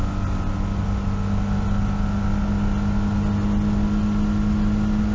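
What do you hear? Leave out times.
BMW E46 race car's 3.0-litre straight-six heard from inside the stripped cockpit. It runs at high revs down a straight.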